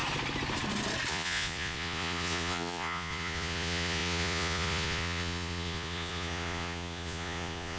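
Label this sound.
vehicle engine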